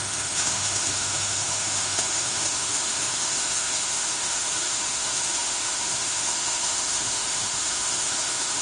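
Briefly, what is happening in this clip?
Longanisa sausages sizzling as they fry in oil in a nonstick pan.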